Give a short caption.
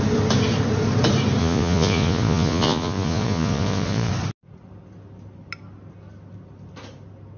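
Shrimp and broccoli sizzling in a wok over a steadily burning gas wok burner, with a metal ladle clanking against the wok as the food is stirred and tossed.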